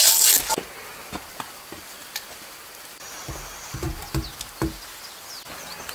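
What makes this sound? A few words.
footsteps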